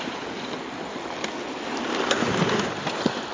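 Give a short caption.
Wind rumbling on the microphone while a mountain bike's knobby tyres run over a loose dirt track.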